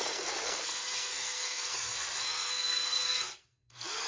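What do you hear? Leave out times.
DeWalt DCD805 20V brushless hammer drill spinning free with an empty chuck, trigger held.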